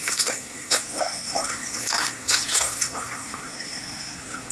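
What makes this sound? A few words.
handling noise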